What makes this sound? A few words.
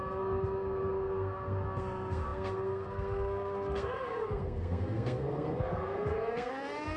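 motorcycle engine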